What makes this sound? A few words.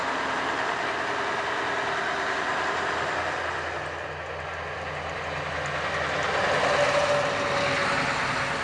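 truck engine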